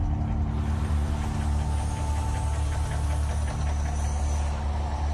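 Deep, loud, steady rumble of the Mirage volcano show as its gas flames erupt from the rock peak.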